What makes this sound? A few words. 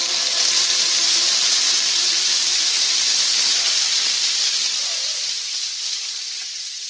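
whistling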